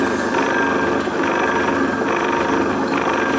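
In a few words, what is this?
drill press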